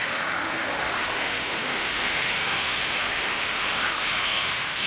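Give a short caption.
Several motocross bikes racing on the course, their engines revving up and falling back as they pass through the turns.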